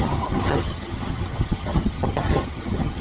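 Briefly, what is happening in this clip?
Scattered soft knocks, clicks and rustling of the car's rear shelf trim panel being handled and worked into place.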